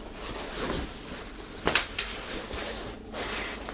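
Rustling of a large polyester flag being handled and folded on a table, the thin fabric crinkling and sliding in uneven waves, with one sharper, louder moment about two seconds in.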